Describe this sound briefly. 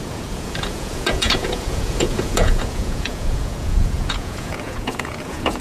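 Scattered sharp metallic clicks and taps of a wheel brace working the lug nuts on a steel space-saver spare wheel, and of a scissor jack's crank rod being turned.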